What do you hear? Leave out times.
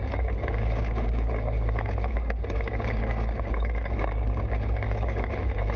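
Trailmaster 200 XRX dirt bike engine running at a steady trail-riding pace, with a heavy low rumble of wind on the microphone.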